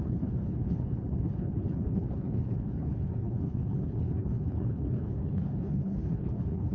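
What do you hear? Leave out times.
Steady low rumble of a jet airliner's cabin in flight, engine and rushing-air noise heard from a window seat, even and unbroken.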